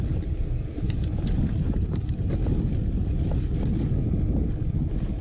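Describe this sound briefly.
Mountain bike rolling fast down a sandy dirt trail: a steady low rumble of wind on the microphone mixed with tyre and frame noise.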